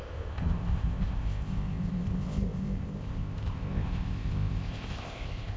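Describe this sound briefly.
Engine of a moving road vehicle running at low speed through city traffic, heard from on board as a steady low hum over road and traffic noise.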